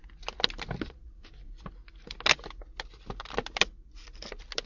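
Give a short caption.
A snack bag being handled close to the microphone.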